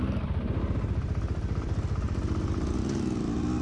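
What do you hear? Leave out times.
Dirt bike engine running under constantly changing throttle on a rough trail, its pitch rising and falling, with sharp clacks from the bike over rocky ground.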